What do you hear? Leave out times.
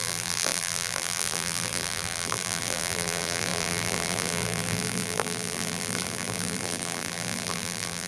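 Chopped beetroot in spiced oil sizzling steadily in a frying pan as it is stirred with a wooden spatula.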